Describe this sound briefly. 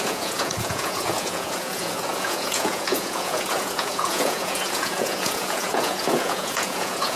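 Steady light rain, with scattered crackles of the clear plastic raincoat as it is handled and drops strike it.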